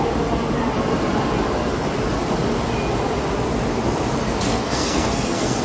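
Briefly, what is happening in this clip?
N700-series Tokaido Shinkansen train pulling in alongside the platform to arrive at the station: a steady rumble of wheels and rushing air as the carriages pass.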